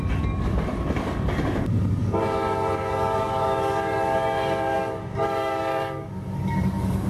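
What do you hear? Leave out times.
Diesel freight locomotive air horns sounding in several blasts.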